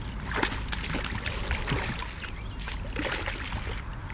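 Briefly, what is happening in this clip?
Water splashing in several short bursts as a hooked bass is brought to the side of a kayak and scooped into a landing net, over a steady wind rumble on the microphone.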